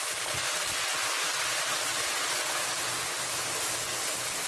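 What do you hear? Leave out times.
Hot oil with browned onions and ginger-garlic paste in a non-stick wok sizzling and spattering hard after a splash of water is added. It slowly dies down as a slotted spoon stirs through it.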